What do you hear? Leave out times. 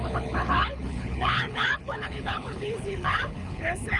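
A woman talking continuously, with a low rumble of street traffic behind her.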